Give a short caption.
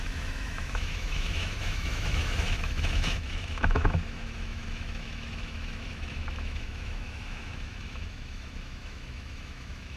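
Motorcycle riding along a road, heard from a camera mounted on the bike: engine running under steady wind noise on the microphone.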